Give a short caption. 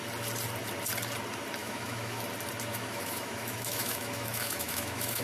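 Light rustling and soft taps of paper and cardboard as printed insert cards are handled and lifted out of a keyboard box, over a steady low hum.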